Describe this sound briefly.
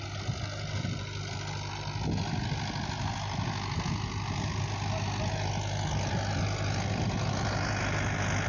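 Mahindra 415 tractor's diesel engine running steadily under load while its rear rotavator tills the soil.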